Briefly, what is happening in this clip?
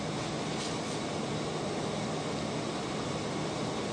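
Steady mechanical drone of a hydraulic press's power unit running, with a low steady hum underneath and no change in level.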